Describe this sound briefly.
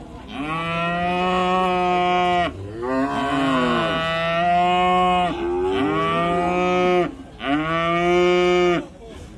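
Simmental calf mooing loudly over and over.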